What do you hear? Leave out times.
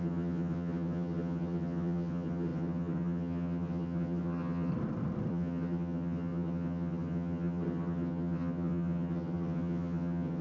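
Boat engine running steadily with a constant low drone.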